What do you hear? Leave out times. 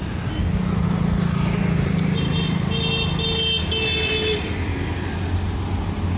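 Road traffic running steadily on a highway.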